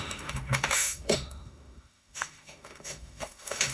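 Light, scattered clicks and rustles of paper and small items being moved around on a tabletop by hand, the sharpest click about a second in.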